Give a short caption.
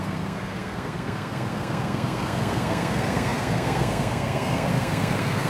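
A motor vehicle engine running steadily, a low hum under a hiss of traffic noise.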